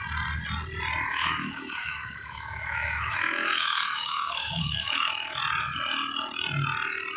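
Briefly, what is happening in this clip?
Handheld percussion massage gun running with its head pressed against a person's back through clothing. It buzzes, and its sound rises and falls unevenly as it is pressed and moved.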